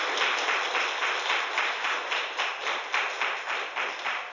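Audience applauding: dense clapping that thins out into fewer, separate claps and fades over the last couple of seconds.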